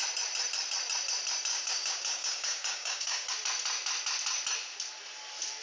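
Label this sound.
hammering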